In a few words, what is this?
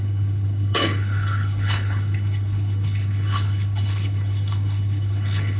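spoon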